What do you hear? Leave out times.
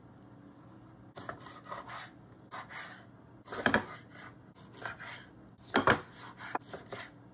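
Kitchen knife cutting raw chicken wings apart at the joints on a wooden cutting board: irregular knocks and taps of the blade against the board, over a low steady hum.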